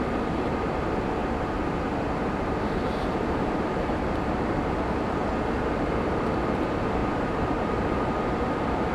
Am Hauptbahnhof Ebene A // gegenüber Gleis, Frankfurt am Main, Deutschland - Platform18 hall corona times
This recording starts at platform 18, where the international trains use to leave, but not half past three. Voices passes by, another beggar is asking for money, different voices are audible in different languages.